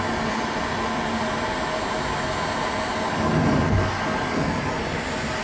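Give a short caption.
Electric heat gun running, a steady blowing hiss with a faint steady whine, as it heats the cracked edges of a plastic blow mold to soften them so a patch will bond.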